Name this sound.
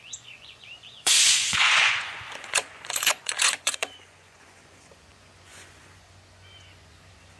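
rifle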